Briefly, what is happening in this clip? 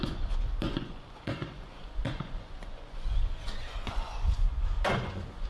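A basketball bouncing on paved concrete as it is dribbled.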